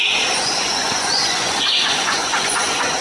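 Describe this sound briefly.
Geoffroy's spider monkeys calling.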